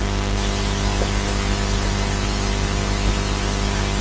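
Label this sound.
mains hum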